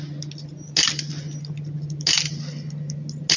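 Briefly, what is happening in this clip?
Umarex Colt Commander 1911 BB pistol, powered by a 12-gram CO2 cartridge, firing 4.5 mm steel BBs shot after shot.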